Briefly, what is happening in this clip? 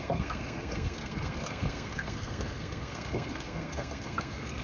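Sea water lapping and splashing against the hull of a small boat, with a few light knocks.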